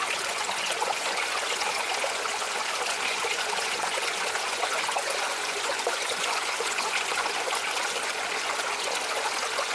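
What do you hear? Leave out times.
Shallow woodland brook flowing over rocks: a steady rush and trickle of water with many small splashes.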